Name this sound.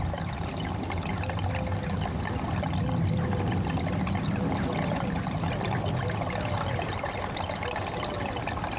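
water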